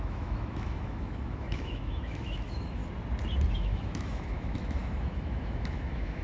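Steady low rumble of distant city traffic, with a few faint bird chirps about two to three and a half seconds in.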